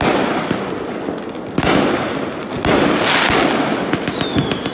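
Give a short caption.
Fireworks going off.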